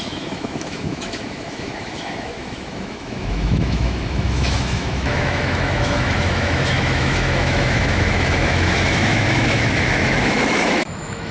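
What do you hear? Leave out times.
Street traffic: a motor vehicle passing close by with a loud low rumble.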